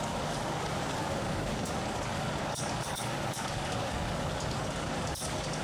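Steady city traffic noise, with buses and cars running alongside, heard from a bicycle riding in the bike lane. A few faint clicks sound through it, the clearest near the end.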